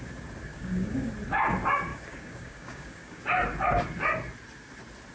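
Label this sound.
dog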